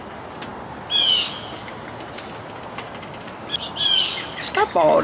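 Birds chirping and calling: one loud call about a second in, then a quick run of chirps around three and a half seconds in.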